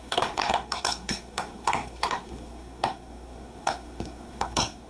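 A spoon clinks and scrapes against a glass mixing bowl while stirring a thick chili-paste marinade. The clinks are irregular: quick and frequent for the first two and a half seconds, then a few scattered ones.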